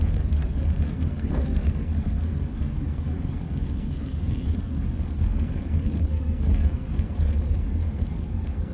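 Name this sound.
rolling wheels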